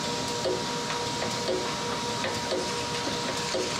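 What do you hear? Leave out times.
DEL intermittent lid plugging machine running.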